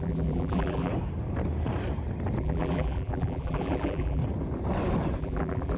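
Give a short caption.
Freight cars rolling directly over a microphone between the rails: a loud, steady rumble of steel wheels on rail with a repeating clatter as the wheelsets pass, and wind from the passing cars buffeting the microphone.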